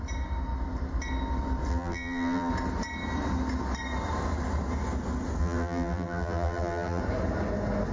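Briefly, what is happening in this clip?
Freight train passing close by.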